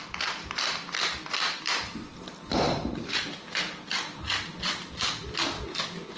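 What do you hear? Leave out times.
Seasoning being added to a camp-oven pot.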